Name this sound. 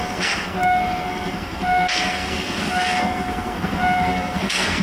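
steam train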